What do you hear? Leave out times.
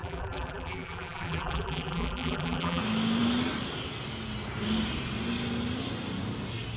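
Heavy diesel dump trucks driving past on the road, the engine rumble rising in pitch again and again as a truck pulls away through its gears. After a sudden cut a box truck passes close and drives off.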